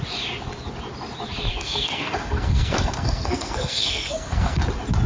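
A German shepherd panting, with low gusts of wind rumbling on the microphone that get louder in the second half.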